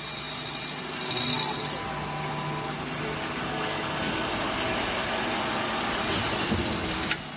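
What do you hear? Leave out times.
JZ-2.3B automatic padlock-shell drilling combination machine running.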